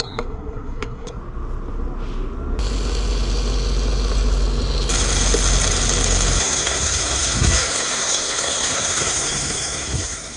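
Slices of raw beef sizzling in a hot non-stick frying pan: a steady frying hiss from about halfway in that stops shortly before the end. Before it, a low rumble and a few light clicks as the meat goes in.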